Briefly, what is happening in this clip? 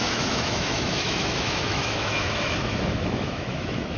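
Boeing 747-400's four General Electric CF6-80C2 turbofans at low approach power, landing gear down, passing overhead.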